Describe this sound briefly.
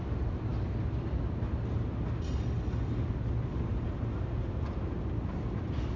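Steady low mechanical rumble and hum of a long metro escalator running while being ridden down.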